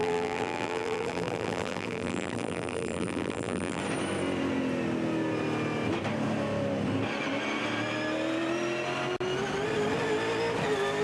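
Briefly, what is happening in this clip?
V8 touring car's V8 engine at racing speed, heard from inside the cockpit. It rises through the revs in long climbs, and the pitch drops sharply several times at gear changes and braking.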